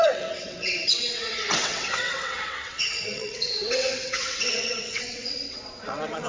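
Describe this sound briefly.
Badminton doubles rally.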